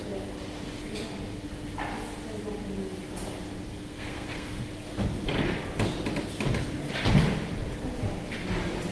Victoria and Albert Museum, South Kensington, London, United Kingdom - National Art Library, reading room
sounds in the reading room of National Art Library, London
London, UK, 20 October